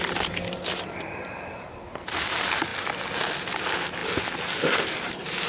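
Packing plastic and paper crinkling and rustling as a boxed drone is handled and lifted out of a cardboard shipping carton: a few sharp clicks at first, then a busier stretch of crinkling with small crackles from about two seconds in.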